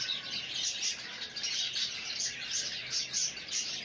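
Budgerigars chirping and chattering without pause, a dense run of short, quick high calls.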